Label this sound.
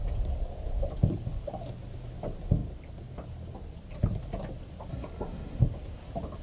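water lapping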